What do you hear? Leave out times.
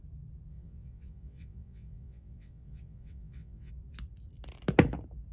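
Small metal clicks and scrapes from a precision screwdriver working a screw and from the parts of a flat vintage petrol lighter being handled as it is taken apart.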